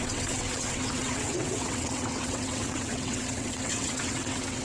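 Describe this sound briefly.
Chicken curry sizzling and bubbling in a large metal kadhai, with a steady hum underneath.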